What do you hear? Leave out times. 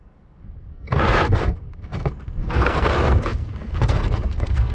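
Wind buffeting the microphone of a camera on a moving off-road e-bike or scooter.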